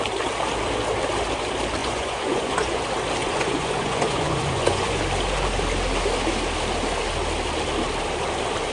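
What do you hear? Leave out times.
Shallow creek running steadily over stones.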